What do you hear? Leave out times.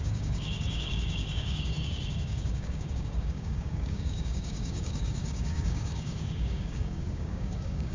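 Coloured pencil shading back and forth on sketchbook paper, a faint scratching, over a steady low background rumble.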